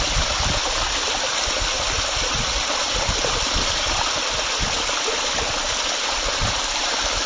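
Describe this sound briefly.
Walupt Creek, a small mountain creek, splashing and trickling down a series of little rocky cascades: a steady rushing of water.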